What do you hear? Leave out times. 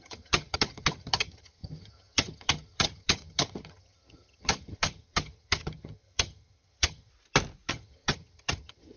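Hammer driving nails into wood.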